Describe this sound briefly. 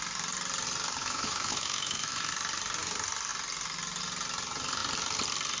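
Mamod SR1A model steam roller running under steam, its single oscillating-cylinder engine giving a steady hiss and rattle as it drives along.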